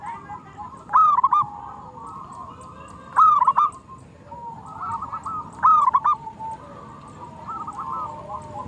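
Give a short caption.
Zebra dove (perkutut) singing: a run of quick soft cooing notes that ends in a louder coo.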